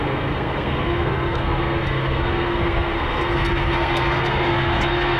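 Airbus A300-600ST Beluga's two General Electric CF6-80C2 turbofans running at low taxi thrust as the aircraft turns. The jet noise holds steady, with a constant low tone under it.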